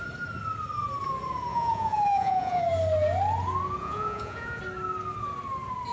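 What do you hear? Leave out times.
A siren wailing in slow cycles: each cycle rises quickly.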